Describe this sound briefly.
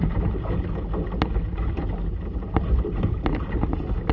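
Gusty wind buffeting the microphone and choppy harbour water slapping against a small boat's hull, giving a low, uneven rumble.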